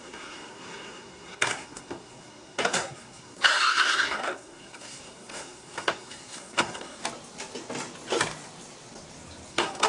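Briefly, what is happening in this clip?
Metal kitchenware being handled: a stainless cake ring and a steamer pot knocking and clattering, with three longer scraping sounds along the way.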